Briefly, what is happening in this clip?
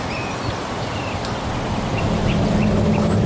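Footsteps crunching in dry leaf litter fade away while small birds chirp.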